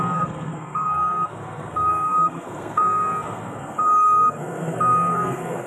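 TATA wheel loader reversing, its backup alarm sounding a single half-second beep about once a second over the diesel engine running.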